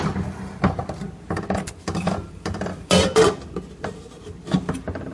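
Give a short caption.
A metal saucepan of water is set down with a loud clank on a gas stove's grate and its glass lid is fitted with further knocks and clatters.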